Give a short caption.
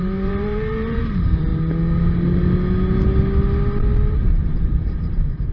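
Suzuki Bandit 1200's inline-four engine pulling away under acceleration, its pitch rising steadily.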